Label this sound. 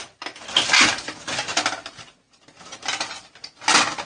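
TV parts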